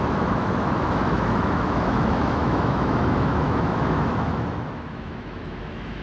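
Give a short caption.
Steady roar of road traffic noise.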